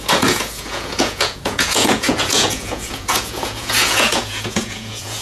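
A large cardboard box being opened and its contents handled: a dozen or so irregular knocks, taps and scrapes of cardboard and packing, over a steady low hum.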